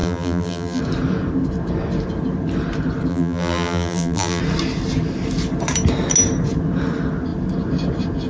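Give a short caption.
A paintbrush working dye onto cotton floss wrapped around a glass jar.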